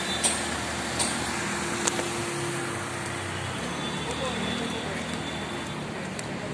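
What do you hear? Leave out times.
Urban road traffic.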